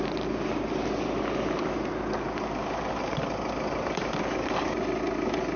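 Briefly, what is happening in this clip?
A steady mechanical hum throughout, broken by sharp clicks and knocks as a Waverunner bait boat and its rig are handled.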